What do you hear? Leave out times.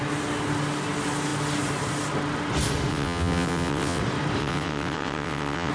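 7000-ton mechanical hot forging press and its machinery running.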